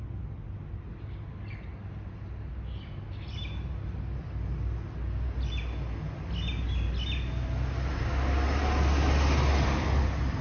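Street ambience: small birds chirping now and then, over a steady low rumble of traffic. Near the end a passing vehicle swells up to its loudest and fades.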